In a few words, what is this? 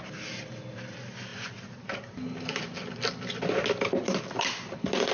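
knife chopping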